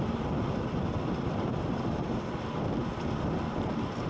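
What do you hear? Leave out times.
Heavy wind buffeting the microphone of a camera on a road bike sprinting at about 30 mph: a loud, steady rush of air.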